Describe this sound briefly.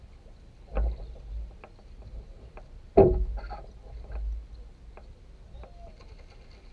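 Water lapping and trickling around a small trimaran's hulls, with scattered knocks and clunks as the boat is handled.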